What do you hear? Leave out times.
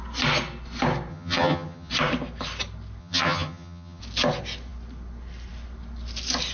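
Kitchen knife slicing a tomato on a wooden cutting board: about a dozen uneven knocks of the blade meeting the board.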